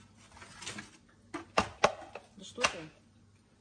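Eggshells being cracked on a plastic mixing bowl: a few sharp cracks and taps in the second half.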